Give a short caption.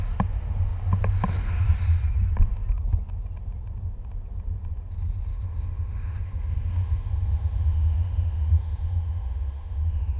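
Wind rushing over the action camera's microphone in a paraglider's airflow: a steady low rumble.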